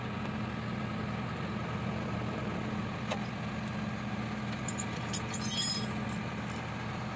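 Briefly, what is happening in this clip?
An engine idling steadily.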